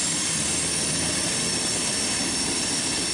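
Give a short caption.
Freight train cars rolling past, a steady rumble of wheels on rail with high-pitched wheel squeal, several thin tones that slowly slide in pitch.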